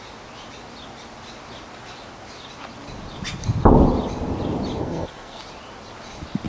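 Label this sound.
birds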